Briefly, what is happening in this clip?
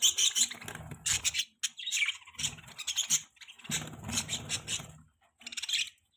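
A group of budgerigars chattering and chirping: a near-constant stream of short, high chirps.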